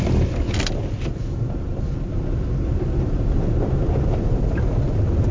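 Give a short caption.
Car driving on a snow-covered road, heard from inside the cabin.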